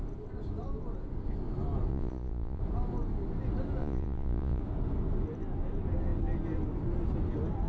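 Steady low rumble of a Yutong coach's engine and road noise heard from inside the cabin while the bus drives along, with indistinct voices faintly mixed in.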